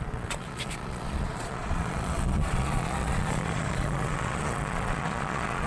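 Road traffic passing on a highway: a motorcycle's engine drone builds about two seconds in and carries on steadily, with a short low thump about two and a half seconds in.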